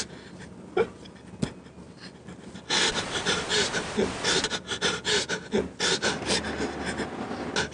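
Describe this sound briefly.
A man panting unevenly.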